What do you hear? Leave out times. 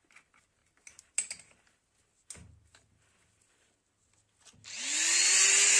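Scattered light clicks and metallic taps as a bit is changed and its collet tightened with a small wrench on a handheld rotary tool.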